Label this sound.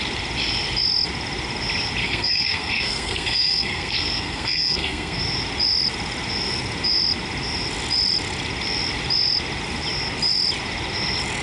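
insect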